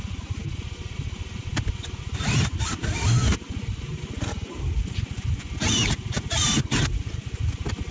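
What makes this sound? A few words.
power tool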